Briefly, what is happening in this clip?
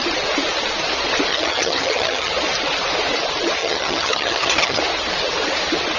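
Shallow rocky stream flowing, a steady babble of water over stones.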